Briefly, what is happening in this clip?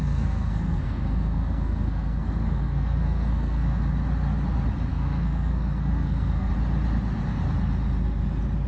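Scania 113 truck's 11-litre six-cylinder diesel engine running under way, heard from inside the cab, its pitch stepping up and down as the gears are changed.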